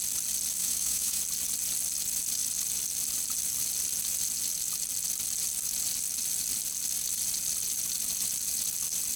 Sound effects > Other
Kitchen Sink 01
A Rode M5 microphone was placed 18 inches away from a kitchen sink faucet while running water. Those sounds were captured by a Zoom H4N multitrack recorder. I then normalized the audio using Audacity. And finally uploaded the output file for others to use as they see fit.
drain, faucet, kitchen, low-pressure, rode-m5, running, sink, water, zoom-h4n